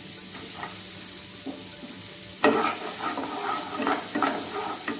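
Chopped onion, garlic and green chillies sizzling in melted butter in a non-stick kadai. About two seconds in, a spatula starts stirring and scraping them around the pan, louder than the sizzle.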